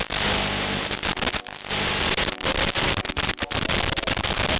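FPV quadcopter's motors and propellers buzzing in flight, loud and distorted, breaking up briefly several times, most clearly a little after one and a half seconds in.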